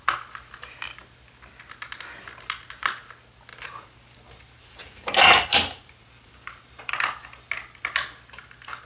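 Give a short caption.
Scattered plastic clicks, scrapes and knocks of a ceiling smoke alarm being twisted and pried at its mounting base, partly with a thin metal tool.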